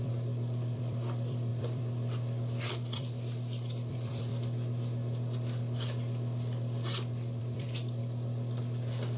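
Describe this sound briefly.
Plastic product packaging being handled and opened: scattered clicks and crinkles.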